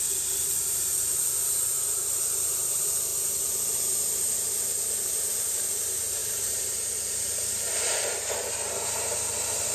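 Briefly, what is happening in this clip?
Gauge 1 live-steam model of a DB class 01 locomotive (Aster) under steam: a steady hiss of escaping steam.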